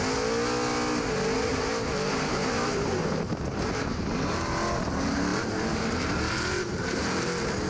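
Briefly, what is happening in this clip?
Formula Drift Mustang RTR's V8 engine heard from inside the cabin during a drift run, revving up and down over and over in quick sweeps.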